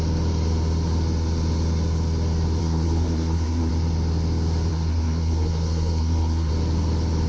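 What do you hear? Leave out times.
Piper PA-28's piston engine and propeller droning steadily in cruise, heard from inside the cockpit.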